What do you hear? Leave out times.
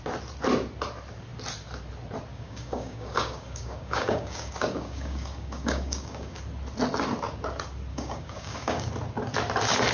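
A knife cutting and tearing through packing tape and plastic wrapping, with crinkling, rustling and scattered sharp clicks.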